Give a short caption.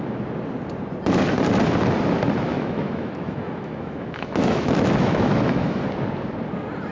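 Aerial firework shells bursting.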